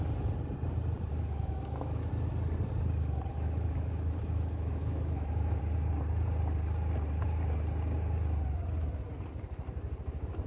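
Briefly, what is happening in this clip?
Motorcycle engine running while riding slowly over a rough, potholed dirt road, with steady low rumble from the engine, road and wind.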